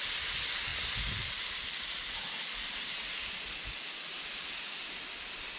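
Marinated beef ribs sizzling steadily on the grate of a portable propane grill, with a few dull bumps as tongs turn the meat.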